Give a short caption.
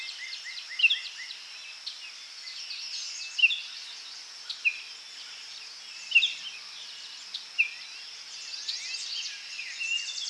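Forest birds calling, many short sharp chirps and falling whistled notes coming one after another, over a steady high-pitched insect drone.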